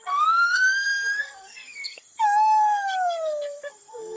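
Gibbon singing: long, clear hooting notes that glide in pitch, one rising and then two falling, each lower than the one before.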